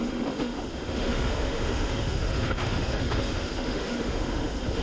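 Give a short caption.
Steady wind rush buffeting the camera microphone, with the rumble and rattle of a mountain bike riding down a dirt trail.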